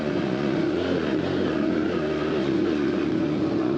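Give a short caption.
Aveta Ranger Cub Cross 115cc underbone motorcycle engine running at fairly steady revs while being ridden on a rough trail.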